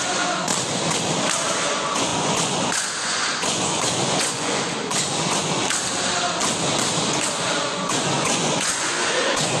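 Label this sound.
tinikling poles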